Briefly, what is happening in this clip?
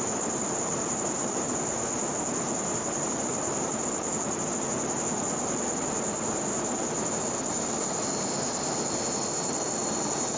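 Steady, high-pitched insect chorus that goes on without a break.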